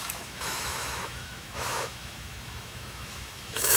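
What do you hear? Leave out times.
Ramen noodles being slurped.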